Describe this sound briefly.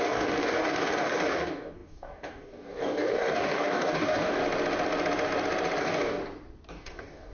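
Usha Janome Stitch Magic electric sewing machine running steadily under foot control, stitching a pico (rolled) hem along the fabric edge with the pico foot.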